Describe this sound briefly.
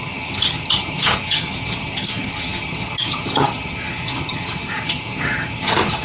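Two people eating rice and curry with their hands from steel plates: irregular wet clicks and smacks from fingers mixing the rice and from chewing.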